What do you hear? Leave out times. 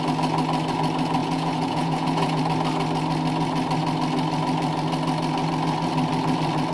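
Domestic sewing machine running steadily at speed without a break, its needle stitching free-motion embroidery through fabric held in a hoop under a darning foot.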